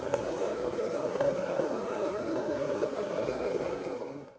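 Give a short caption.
Camping stove burning with a steady rushing noise, lit and running.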